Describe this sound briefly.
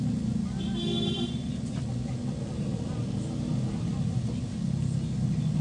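A steady low background rumble, like a motor running, under a few faint clicks and taps of the tablet being handled.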